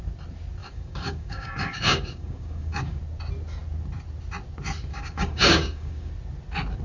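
Pencil writing on a poplar board: faint, short scratching strokes as depth marks are written, with a couple of slightly louder strokes about one and a half and five and a half seconds in.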